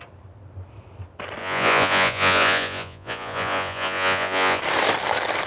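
Tissue paper rustling and crinkling as hands dig through and pull it out of a gift box, starting about a second in, with a brief pause near the middle.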